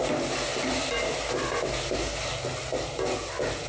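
Spatula stirring and scraping a thick tomato-onion masala around an aluminium pot, a few strokes a second against the metal, over the steady sizzle of the paste frying in oil. The masala is being sautéed with its spice powders until the oil separates.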